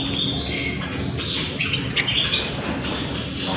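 Many caged canaries chirping and singing at once, short high chirps and trills overlapping throughout.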